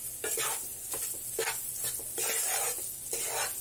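Wooden spatula stirring and scraping thick ghee-roasted maida (flour) around a non-stick kadhai, in several separate strokes as cardamom powder is mixed in.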